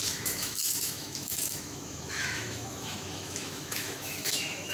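Close eating sounds: scattered sharp clicks and crisp crunches of chewing and of fingers working rice and fried papad on plates, the loudest just under a second in.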